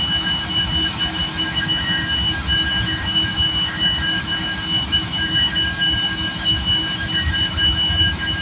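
Union Pacific diesel-electric locomotives running: a low, uneven engine rumble with steady high-pitched whining tones laid over it.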